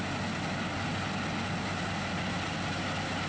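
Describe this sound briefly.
Claas Lexion 670 Terra Trac combine harvester running continuously while harvesting soybeans, its engine and threshing machinery a steady loud drone with a low hum.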